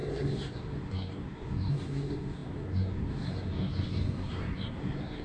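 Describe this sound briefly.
Small birds chirping.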